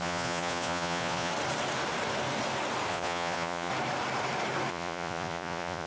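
Model trains running round the layout's track: a steady rolling hiss and rattle of small wheels on the rails, with a steady low hum underneath.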